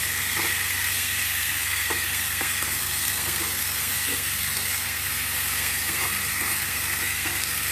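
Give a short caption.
Beef, onions and garlic sizzling in a frying pan as they are stirred.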